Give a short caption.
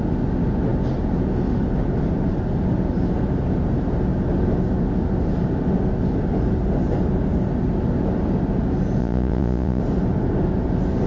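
Diesel railcar of the non-electrified Kururi Line, heard from inside the cabin: a steady low engine drone and wheel-on-rail rumble while the train runs at speed.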